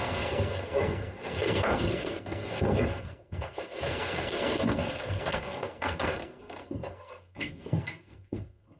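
Tools being rummaged through and handled: irregular rattling and scraping with sharp knocks about one and a half and two and a half seconds in, stopping about eight and a half seconds in.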